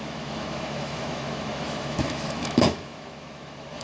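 Low, steady room hum with a faint tick and then a single short knock near the three-second mark.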